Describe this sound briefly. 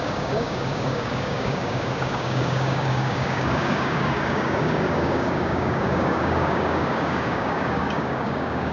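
Car engine running with a low steady hum.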